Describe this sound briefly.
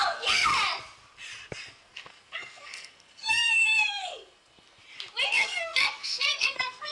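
Young women laughing and shrieking in bursts.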